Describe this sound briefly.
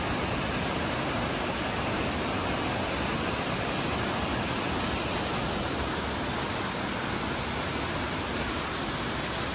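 Waterfall rushing: a steady, even roar of falling water.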